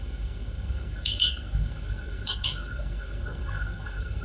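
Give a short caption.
Computer mouse button clicks on a DVR menu.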